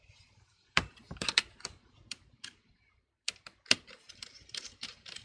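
Irregular sharp clicks and taps of small metal screws and the laptop hinge bracket being handled on an opened laptop, as the hinge screws are taken out and the hinge is worked loose. The loudest clicks come just over half a second in and about three and a half seconds in.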